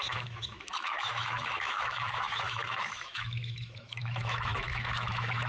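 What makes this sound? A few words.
water splashing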